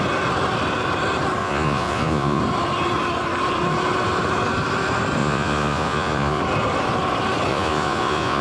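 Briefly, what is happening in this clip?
Sur-Ron electric dirt bike's motor and drivetrain whining steadily at speed, with a rush of wind and tyre noise over grass.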